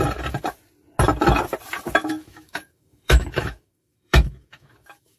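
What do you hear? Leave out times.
Short-handled metal mattock striking again and again into soil and loose stones, with the blade clinking on rock.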